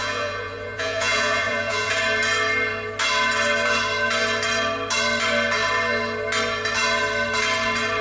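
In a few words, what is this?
church bell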